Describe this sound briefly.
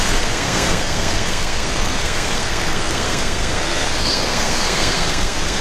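Loud, steady rush of water from the gorge's river or waterfall, with a few short bird chirps over it.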